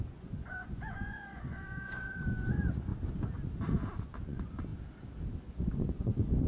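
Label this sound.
rooster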